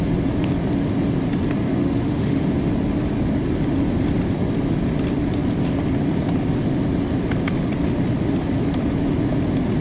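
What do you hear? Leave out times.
Open tractor's engine running steadily while it pulls a field drag to smooth a freshly seeded field.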